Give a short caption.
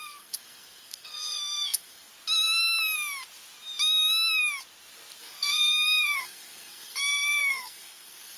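Kittens meowing.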